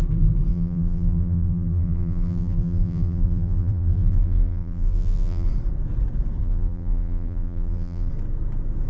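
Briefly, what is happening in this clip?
Cabin sound of a BMW 218i Active Tourer's 1.5-litre petrol engine and its tyres on the road, a steady low rumble while driving slowly in city traffic, with a few faint clicks.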